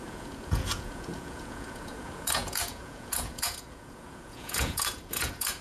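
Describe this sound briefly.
Pull-chain switches of a Westinghouse ceiling fan being pulled again and again: sharp clicks in several quick clusters.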